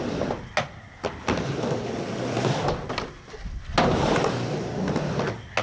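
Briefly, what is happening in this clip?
Skateboard rolling back and forth on a quarter-pipe ramp, the wheel roll broken by sharp clacks and knocks as the board and trucks strike the ramp and coping, several times over.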